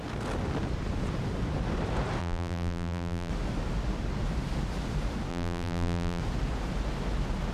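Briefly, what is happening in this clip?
Freefall wind rushing over a skydiver's camera microphone: a loud, steady buffeting rush.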